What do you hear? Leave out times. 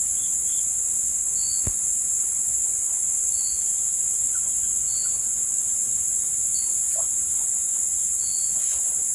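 Steady, high-pitched chorus of crickets and other insects.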